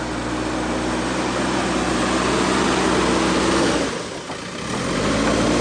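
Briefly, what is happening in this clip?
JCB backhoe loader's diesel engine working under load as the front bucket pushes soil, its pitch rising and falling as the throttle changes.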